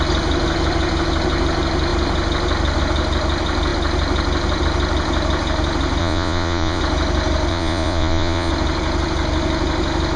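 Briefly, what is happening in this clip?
Forklift engine running.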